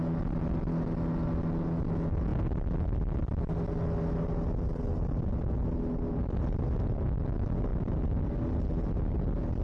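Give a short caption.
Outboard motor driving a small boat at speed, with wind buffeting the microphone and the hull rushing over the water.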